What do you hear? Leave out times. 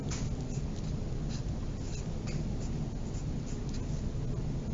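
Wooden pencil scratching on paper while small letters and lines are written, in short, irregular strokes over a steady low background hum.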